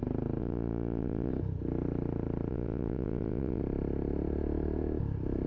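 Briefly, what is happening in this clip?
Motorcycle engine running while riding, its pitch shifting several times as the throttle and gears change.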